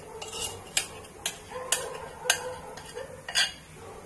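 Metal spoon scraping and knocking against a bowl and the rim of an aluminium kadhai as a wet herbal paste is scraped out into the water. It makes irregular clinks and scrapes, about five of them, one every half second to a second.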